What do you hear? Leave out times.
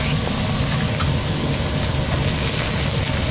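Eggs, sausage, meat and flaky flatbreads sizzling steadily on a steel flat-top griddle. A metal spatula scrapes and clicks against the plate now and then.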